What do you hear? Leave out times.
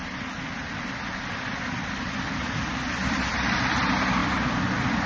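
Street traffic.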